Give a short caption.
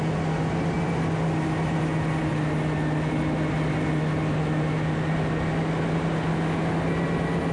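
Self-propelled forage harvester and tractor running steadily under load while chopping corn silage: a constant low engine hum over a dense mechanical rush.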